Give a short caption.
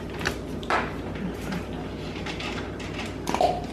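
A few short light knocks and clicks.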